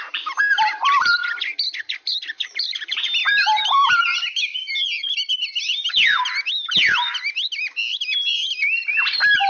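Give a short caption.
Several songbirds singing and calling over one another: a dense, unbroken mix of quick chirps, whistles and squawks, with many short falling notes.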